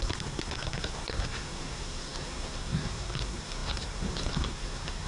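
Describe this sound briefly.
Computer keyboard keys clicking as someone types in quick bursts, with short pauses between the bursts.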